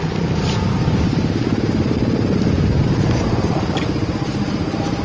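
A small engine running, its fast low pulsing growing louder about a second in and easing off after four, with a few faint clicks over it.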